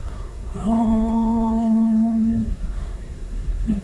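A woman singing a slow, wordless tune, holding one long, steady note from about a second in, with a short note near the end.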